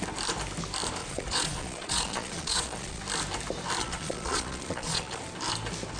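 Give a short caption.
Hand ratchet clicking as it is swung back and forth to tighten the bumper's Torx bolts.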